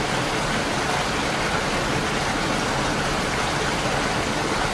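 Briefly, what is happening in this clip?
Steady rain falling, an even hiss with no single drops or other events standing out.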